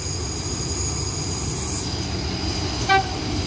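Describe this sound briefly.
Diesel-electric passenger train arriving.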